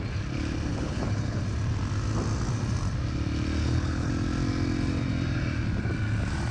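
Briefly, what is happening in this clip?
Dirt bike engine running hard under the rider, its pitch rising and falling repeatedly with throttle and gear changes as it is ridden along a dirt trail.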